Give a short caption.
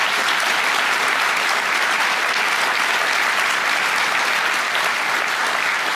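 An audience applauding.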